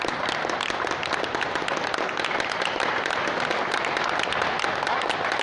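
A small group of people applauding: steady, dense, irregular hand claps.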